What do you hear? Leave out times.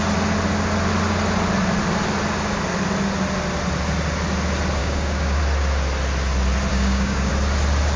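Jeep CJ5 engine running at low speed while the Jeep drives slowly over gravel, its note wavering a little with the throttle.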